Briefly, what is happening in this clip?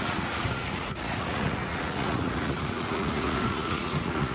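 Motor vehicles driving through shallow floodwater on a road, engines running and tyres splashing through the water.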